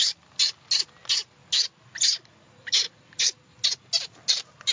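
Baby macaque crying: a steady run of short, high-pitched squeals, about three a second.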